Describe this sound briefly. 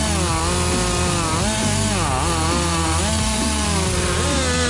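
Stihl MS260 two-stroke chainsaw cutting wood, its engine pitch wavering up and down as the chain takes and loses load.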